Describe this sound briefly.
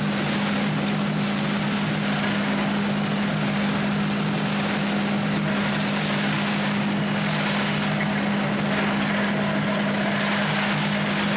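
Volvo EC290C excavator's diesel engine running steadily at working revs while its demolition attachment breaks up the building, with rubble crashing down several times.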